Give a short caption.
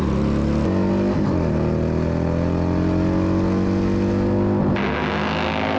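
Harley-Davidson Milwaukee-Eight V-twin bagger engines at full throttle on a drag-strip run. The revs climb and fall back again and again as the rider shifts up through the gears, and the sound jumps abruptly several times.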